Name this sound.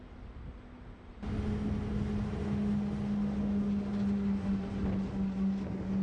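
freight train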